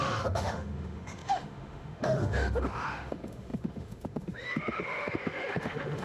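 A horse whinnying several times, with its hooves clip-clopping through the second half.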